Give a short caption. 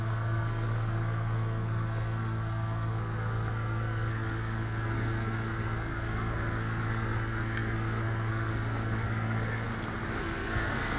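A 43-year-old Evinrude two-stroke outboard motor running under way, with water rushing past the hull.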